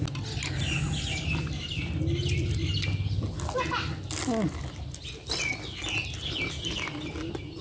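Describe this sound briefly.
Close-up mouth sounds of chewing lettuce-wrapped fried noodle balls: soft crunches and clicks scattered throughout. Birds chirp in the background.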